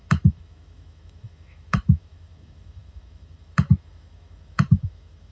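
Computer mouse clicking about four times, a couple of seconds apart. Each click is a quick pair or triple of sharp snaps.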